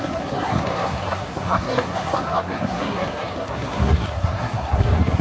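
Elephants wading and bathing in shallow muddy water: water churning and splashing around their legs and trunks, with wind rumbling on the microphone and faint voices in the background. The churning swells about two-thirds of the way through.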